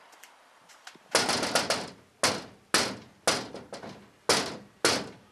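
Knocking on a door: a steady series of sharp knocks, about two a second, starting about one and a half seconds in.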